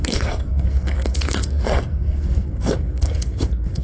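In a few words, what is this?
slime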